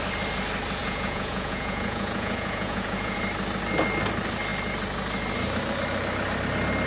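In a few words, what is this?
engine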